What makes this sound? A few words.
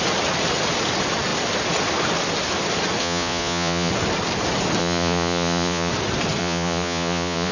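rain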